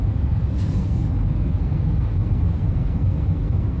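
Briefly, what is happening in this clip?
Steady low rumble of an idling truck engine heard from inside the cab.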